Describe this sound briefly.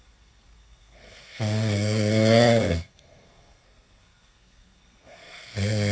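Small dog snoring while asleep on its back.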